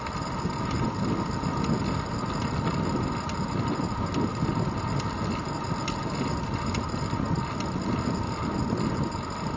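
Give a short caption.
Wind rumble and road vibration picked up by a handlebar-mounted GoPro Hero 2 as the bicycle rolls along a paved road: a steady low noise that swells and eases, with a faint high tone underneath.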